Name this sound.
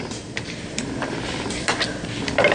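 handling noise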